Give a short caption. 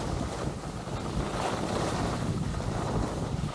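Wind buffeting the camera microphone while skis run over groomed snow at speed, a steady rushing noise that swells and eases.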